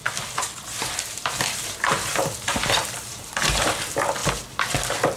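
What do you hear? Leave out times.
Gloved hands mixing cubed raw meat and sliced onions with ground spice in a large plastic bowl: irregular wet squishing and rustling strokes.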